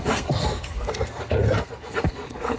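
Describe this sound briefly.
Two Bernese mountain dogs panting and scuffling as they play, in irregular short bursts.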